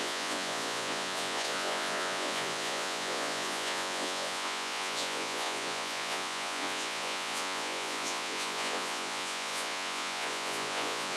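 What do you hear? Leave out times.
Steady hiss of background noise, with scattered sharp clicks and faint distant voices.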